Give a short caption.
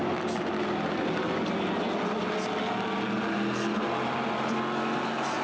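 Several car engines running hard as demo cars lap a speedway oval, their pitches rising and falling in overlapping sweeps.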